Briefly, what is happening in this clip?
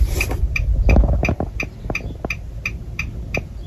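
2011 Nissan Armada's hazard-light flasher ticking at a steady, even rate while the hazards are on.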